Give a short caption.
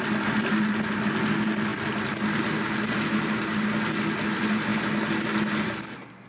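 Nissan L-series straight-six with a home-built crossflow head running with its rocker cover off, the rocker arms and valve springs working in the open: a loud, steady running noise with a constant low hum.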